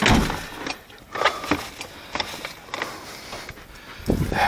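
A few sharp knocks and clicks of objects handled at a car's open door, the loudest just after the start, with lighter ticks after it and a rising rustle near the end.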